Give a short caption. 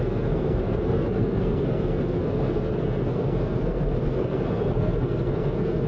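Car wash tunnel air dryers blowing, heard from inside the car's cabin: a steady drone with a constant hum running through it.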